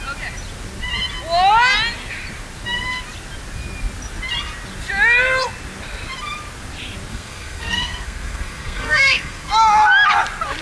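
Short, high-pitched squeals and whoops from people on playground swings, a few seconds apart, with the loudest burst of shrieks about nine and a half seconds in as riders jump off.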